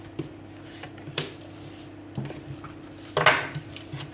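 Oracle cards being drawn from a spread deck and laid down on a table: soft separate taps and slides, with a louder rustle about three and a half seconds in.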